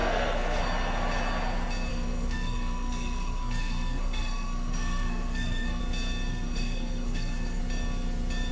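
Stadium crowd cheering that dies away over the first two seconds, then a marching band playing short rhythmic chords through a steady low hum.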